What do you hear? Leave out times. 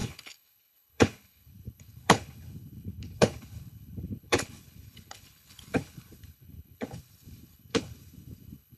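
Firewood being chopped.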